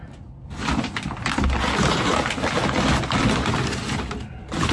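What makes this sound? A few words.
packing paper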